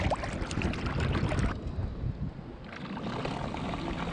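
Water rushing and splashing along the hull of a moving canoe, with wind on the microphone. The sound goes duller for about a second near the middle, then comes back.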